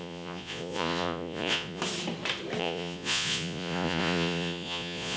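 Irregular clicks and knocks of someone moving about on a tile floor and handling a small mirrored-glass wine fridge.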